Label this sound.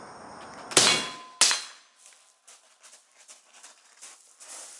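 rifle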